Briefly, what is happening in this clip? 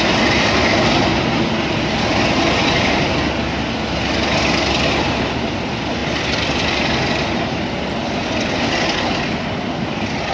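Class 37 diesel locomotives with their English Electric V12 engines running as a loco-hauled passenger train pulls past and away, with wheels clattering over rail joints and points at a regular beat.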